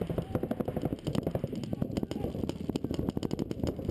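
Paintball markers firing rapidly, many sharp pops a second running together into a continuous rattle.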